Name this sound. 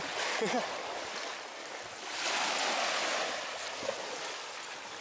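ocean waves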